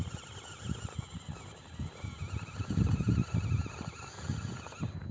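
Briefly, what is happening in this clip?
Absima CR-18 Pro Hunter 1:18 mini crawler climbing a rock face: its small electric motor and drivetrain running under load, with irregular knocks and scrapes as the tyres grip and slip on the stone.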